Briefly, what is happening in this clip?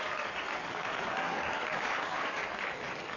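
Crowd applauding: a dense patter of many hands clapping.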